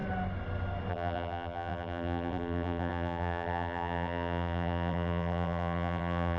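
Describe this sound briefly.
BMW E92 M3's 4.0-litre V8 engine heard from inside the cabin, pulling hard on track with its pitch climbing under acceleration.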